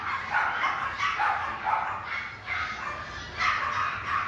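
Puppies yapping, a rapid run of short high-pitched barks, two or three a second without a break.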